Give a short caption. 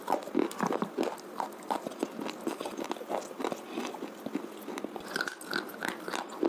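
White slate pencils being bitten and chewed.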